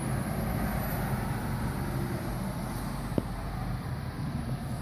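1972 Chevrolet C10 Cheyenne pickup's engine idling steadily through its new dual exhaust with two-chamber Flowmaster mufflers, an even low rumble. A single sharp click about three seconds in.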